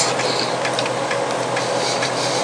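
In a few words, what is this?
ticking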